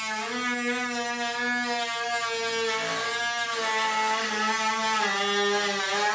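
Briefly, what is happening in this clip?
Handheld rotary tool with a cutting bit trimming the edge of a fiberglass hood vent.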